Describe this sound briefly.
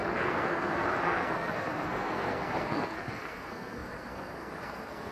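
Wind rushing over the microphone at the window of a moving car, mixed with road and engine noise.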